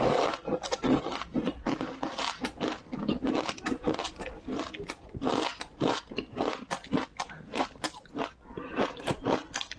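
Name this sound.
ice chewing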